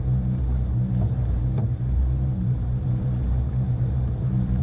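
Motorboat engine running steadily while the boat is under way, a constant low drone.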